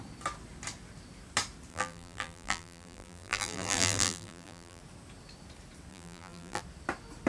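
A towel rubbing a wet puppy dry: cloth rustling, loudest in a burst about three seconds in, among scattered small clicks and taps.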